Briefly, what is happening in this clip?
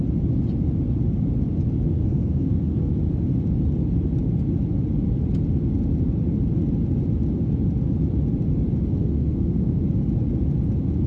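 Steady low cabin rumble of a Boeing 737-900 in its climb after takeoff, heard inside the cabin over the wing: the drone of its CFM56-7B turbofan engines mixed with airflow noise.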